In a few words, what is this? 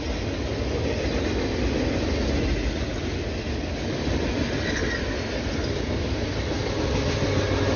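freight train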